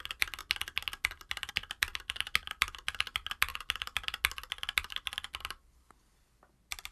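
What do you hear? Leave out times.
Steady typing on a Mode65 mechanical keyboard with stock, unlubed SP-Star Meteor White linear switches in an aluminum plate and GMK Darling clone keycaps, a quick run of key clacks. It comes in four stretches with short silent breaks between them, each stretch a different mounting setup (top mount or stack mount, with or without PCB foam).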